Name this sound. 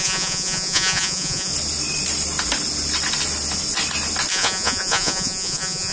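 test leads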